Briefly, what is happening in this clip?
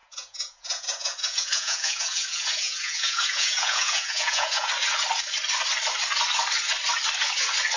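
Wire whisk beating raw eggs in a stainless steel bowl.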